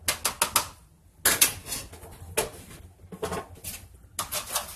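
Metal fork beating a thin liquid dressing in a small plastic container, rapid clicking and tapping against the container in four quick bursts with short pauses between.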